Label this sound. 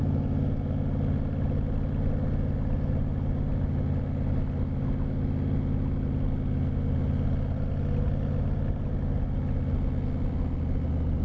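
motorcycle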